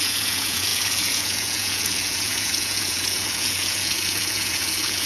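Water gushing steadily from a discharge hose into a bucket of dirty vinegar solution, splashing on the surface. The flow jumps up at the start as the valve is opened further, then holds steady. This is the fresh-water rinse that flushes the descaling vinegar out of a Navien NCB-240E combi boiler's heat exchanger.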